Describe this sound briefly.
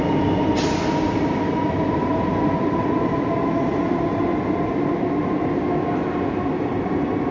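Chennai suburban electric multiple-unit train running out along the platform and moving away: a steady rumble with a held whining tone, slowly fading.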